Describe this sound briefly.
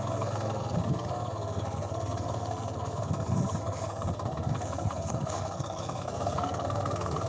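Tractor engine running steadily at a low idle-like pace, with a few short low thumps.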